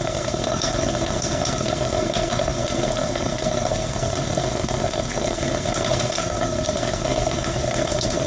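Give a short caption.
Thin stream of tap water running steadily from a kitchen faucet into a stainless steel sink, with small irregular clicks as a cat laps from it. Later the water sound is gone and there are two short dull thumps.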